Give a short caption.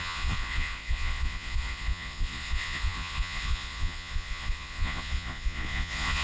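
Telemark skis scraping over snow in a run of quick turns, with low rumbling wind on the microphone.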